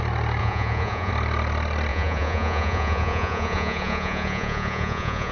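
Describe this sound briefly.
Tractor's diesel engine running steadily as it ploughs a flooded paddy field on cage wheels.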